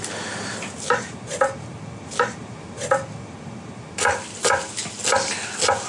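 Chef's knife chopping a peeled onion on a wooden cutting board. A few spaced cuts come first, then a quicker run of chops in the second half.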